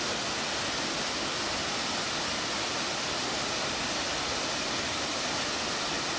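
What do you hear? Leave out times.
A tiered waterfall with a 100 m drop, making a steady, even rush of falling water.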